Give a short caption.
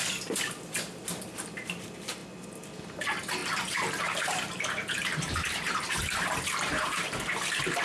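Water sloshing and splashing in a stainless steel kitchen sink as leafy greens are swished and rinsed by hand, in two long stretches with a short break between them. Before that there are a few soft knocks and rustles of leaves and bowl.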